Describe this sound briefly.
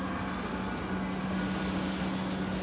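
NSW 86 class electric locomotive standing with its equipment running: a steady hum with a thin high whine above it, and two brief hisses.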